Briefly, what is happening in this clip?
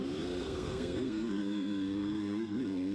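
A sidecarcross outfit's motocross engine heard from an onboard camera, running loud and revving up and down as it rides over a dirt track.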